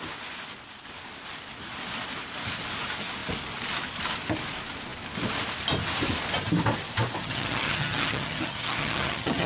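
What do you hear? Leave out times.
Steady pattering of rain, growing louder after a fade-in, with scattered knocks and footsteps as several people walk in.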